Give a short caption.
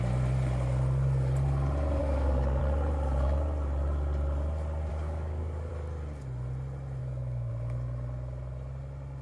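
Toyota 2H four-litre pushrod diesel with an aftermarket turbo, in a Jeep truck, running at low revs as the truck crawls through a rocky creek.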